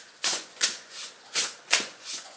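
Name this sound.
playing cards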